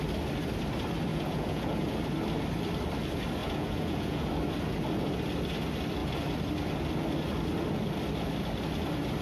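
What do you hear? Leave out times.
Shaftless rotary thresher running steadily, its wire-cage drum turning with crop material tumbling inside; a loud, unbroken mechanical noise.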